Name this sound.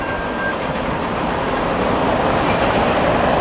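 freight train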